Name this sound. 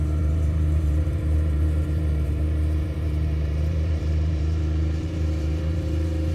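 lawn mower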